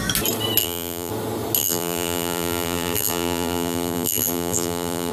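Several light clinks of a steel spoon against a nonstick kadai as cooking oil is spooned into it, over a steady low hum.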